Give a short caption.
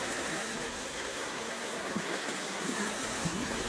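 Steady rush of whitewater rapids on a river, heard from a kayak running them.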